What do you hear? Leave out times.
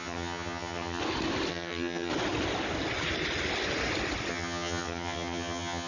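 Wind blowing across the microphone over small waves washing against the rocks of a seawall.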